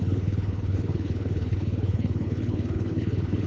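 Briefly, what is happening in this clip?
13.5 horsepower Briggs & Stratton engine of a mini skid steer loader running steadily as the loader drives about, its pitch shifting only slightly.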